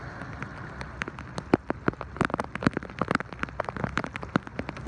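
Heavy rain pouring onto the sea: a steady hiss with frequent irregular sharp taps of drops striking close by.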